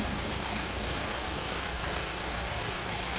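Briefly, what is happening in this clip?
Tractor engine running steadily, driving the field sprayer's pump through the PTO shaft, with a continuous hiss of water spraying from the boom nozzles: the repaired sprayer working properly on a water test.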